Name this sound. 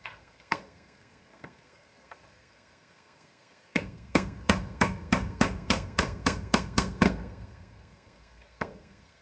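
hammer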